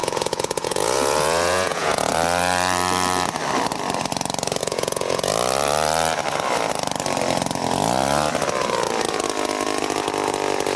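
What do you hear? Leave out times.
Gas-powered ice auger's two-stroke engine running hard while it drills through lake ice, its pitch dropping and rising again several times as the bit bites and frees up.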